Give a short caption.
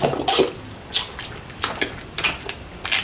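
Close-miked eating sounds of snow crab legs in sauce: wet chewing and smacking, with sharp, irregular clicks and snaps through the whole stretch.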